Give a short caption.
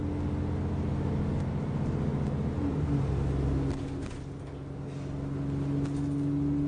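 Alexander Dennis Enviro400 double-decker bus on the Trident chassis, driving, heard from inside on the upper deck: a steady engine and drivetrain drone with a humming tone that climbs slowly and drops back in steps several times.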